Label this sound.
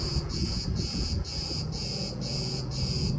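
insects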